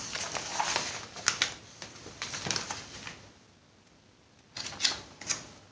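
Paperback workbook being handled: soft page rustling and a few light clicks and knocks as it is flipped shut and set aside, with a quiet pause in the middle.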